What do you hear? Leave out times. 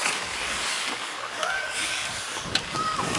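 Ice hockey skate blades scraping and carving on rink ice.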